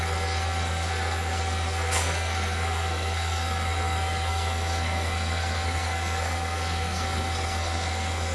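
A Nomura NN32YB2 CNC Swiss-type lathe running under power: a steady, loud low hum with a steady whine above it, and a single sharp click about two seconds in.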